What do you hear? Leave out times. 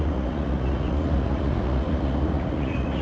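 Outdoor ambience: a steady low rumbling noise with faint bird chirps.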